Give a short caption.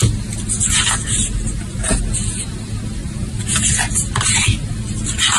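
Oracle cards being handled one at a time: picked up, slid off the deck and laid down on a velvet cloth, giving soft swishes of cardstock and a few light taps.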